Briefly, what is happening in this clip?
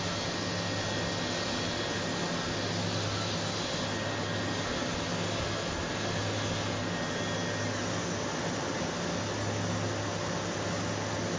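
CNC machining center milling hardened SKD61 die steel with a small end mill spinning at 8,000 rpm.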